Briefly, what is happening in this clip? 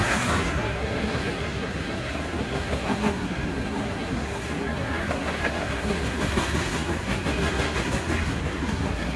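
Freight train cars rolling past close by, a steady run of wheels clicking over the rail joints.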